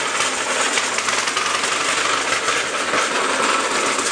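Single-cylinder air-cooled four-stroke engine on the motor wheel of a 1920 Briggs & Stratton Flyer, running steadily with a fast, dense clatter.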